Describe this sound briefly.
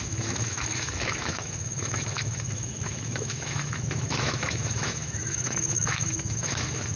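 Footsteps of a person walking along a dirt path through low leafy undergrowth, with irregular crunches and rustles of plants.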